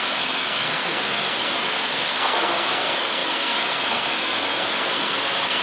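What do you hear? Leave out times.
Motor and propeller of a kinetic airship sculpture running steadily.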